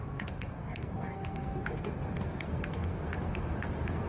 四號公園, Zhonghe Dist., New Taipei City - Exercise tap
Exercise tap, in the Park, Sony ECM-MS907, Sony Hi-MD MZ-RH1
New Taipei City, Taiwan, 16 February 2012